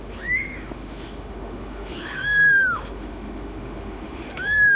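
A kitten meowing three times in high, thin mews, each rising and then falling in pitch: a short one about half a second in, a longer one around the middle and another near the end.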